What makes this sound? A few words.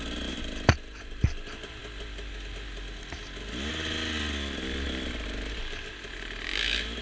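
dirt bike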